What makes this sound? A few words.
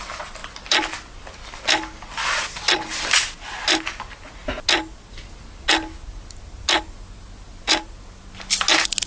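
clock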